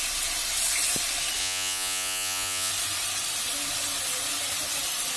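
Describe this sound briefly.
Onion and capsicum pieces sizzling steadily in oil in a wok over a high gas flame.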